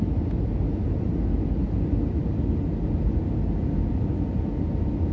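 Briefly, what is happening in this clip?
Airbus A320ceo cabin noise on approach, heard at a window seat beside the engine: a steady, even rumble of jet engines and airflow, mostly low.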